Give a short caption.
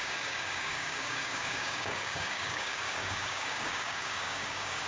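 00 gauge model trains running round a layout, including Castle class and Flying Scotsman locomotives: a steady whirr of small electric motors and wheels rolling on the track, with a few light clicks.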